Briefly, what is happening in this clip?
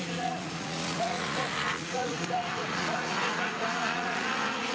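Several autograss single-seater race cars racing on a dirt track, their engines revving up and down and overlapping as they pass, the pitch of each engine note rising and falling with the throttle.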